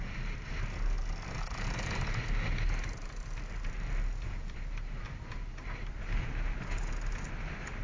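Water washing along the hull of a moving catamaran, swelling and easing, over a steady low wind rumble on the microphone. Scattered light ticks come in from about halfway.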